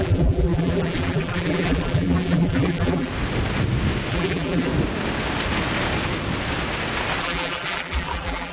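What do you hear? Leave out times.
Thunderstorm: a steady hiss of rain and wind on the microphone.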